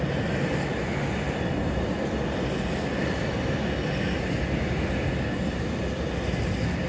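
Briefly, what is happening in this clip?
A pair of Alstom Coradia LINT diesel railcars running past on an elevated concrete guideway: a steady mix of diesel engine and wheel-on-rail noise.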